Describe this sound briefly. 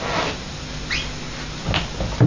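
Bumps, knocks and cloth rustling from a person moving close to the microphone and settling into a chair.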